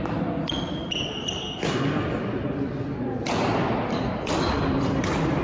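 Badminton play in a sports hall: a couple of sharp hits and short high squeaks of shoes on the court floor in the first two seconds, then louder noise of voices and movement from about three and a half seconds in.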